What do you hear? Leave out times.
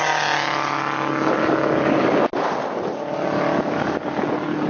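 1995 Nissan 240SX hill-climb race car's engine revving hard under acceleration, its pitch rising and stepping with gear changes.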